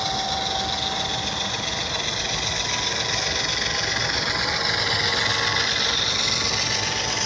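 HO scale model freight train running past: a steady mechanical whir and rumble of locomotive motors and wheels on track, getting a little louder about five and a half seconds in as the train passes closest.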